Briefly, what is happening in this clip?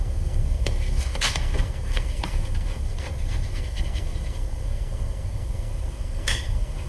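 Plastic squeegee rubbing and scraping over vinyl graphics on an ATV's plastic bodywork, in a run of short scratches and clicks.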